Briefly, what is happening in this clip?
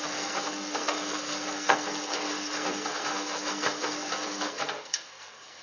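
Samsung Ecobubble WF1804WPU front-loading washing machine turning its drum in a wash tumble: a steady motor whine with the wet laundry sloshing and knocking inside.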